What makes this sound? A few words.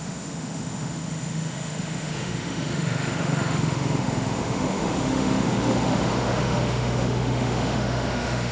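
engine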